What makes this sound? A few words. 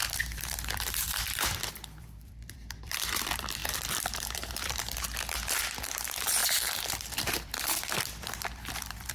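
foil wrapper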